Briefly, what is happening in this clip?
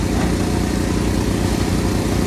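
Hydraulic excavator's diesel engine running steadily during demolition, with a few short sharp knocks and cracks as the bucket works at the house's wooden structure.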